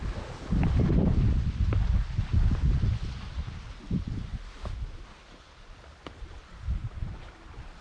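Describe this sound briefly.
Wind buffeting the microphone in uneven gusts, swelling and dropping again and again.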